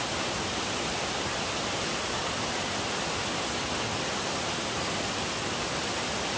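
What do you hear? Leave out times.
Waterfall pouring down a rock face: a steady, unbroken rush of water.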